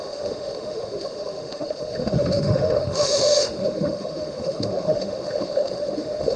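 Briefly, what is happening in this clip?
Scuba diver breathing through a regulator, heard underwater.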